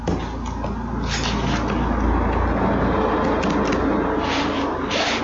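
A few faint, scattered computer mouse and keyboard clicks, the sharpest about a quarter second in, over a low background hiss.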